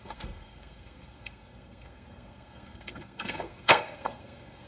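Scattered knocks and clatters of things being handled, the loudest a single sharp knock a little after three and a half seconds in.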